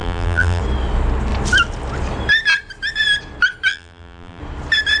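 Shih-tzu whining in short, high-pitched cries, a couple at first and then a quick run of them from about halfway through: a small dog eager to get at the fish held above it.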